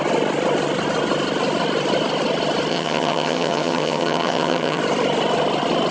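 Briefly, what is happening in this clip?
Asphalt paver's diesel engine running steadily with the machine's mechanical clatter, at an even level throughout.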